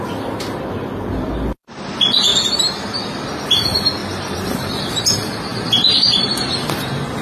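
European goldfinches chirping in short, high bursts: four or five clusters of calls, starting just after a brief drop-out in the sound about one and a half seconds in. Before the drop-out there is only a steady low background hum.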